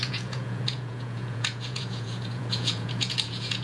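Light irregular clicks and scrapes of a screw-in variable ND filter being threaded onto a 37 mm filter/lens adapter by hand, over a steady low hum.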